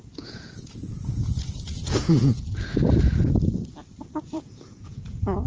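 Hens clucking while they peck at dug soil, with two louder calls about halfway through.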